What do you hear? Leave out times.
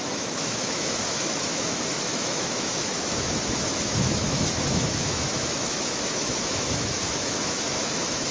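Fast, muddy floodwater rushing and churning around a tree trunk.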